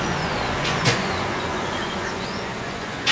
Fuzhong St 台南府中街 - A bird singing in a birdcage
A bird singing in a birdcage. 黑輪店旁鳥籠內小鳥鳴唱聲
Tainan City, Taiwan, 23 March 2014